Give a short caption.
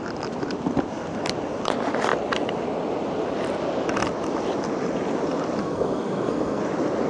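Mountain stream rushing over rocks in a steady wash, with scattered sharp clicks and scrapes over it.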